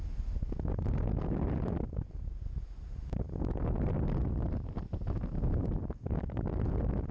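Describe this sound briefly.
Wind buffeting an action camera's microphone in paraglider flight.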